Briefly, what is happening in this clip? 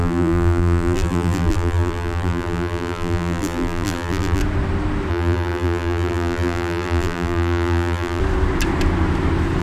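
Segway Ninebot Max G30D electric scooter riding, its hub motor whining.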